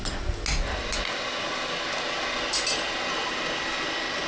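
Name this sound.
metal tools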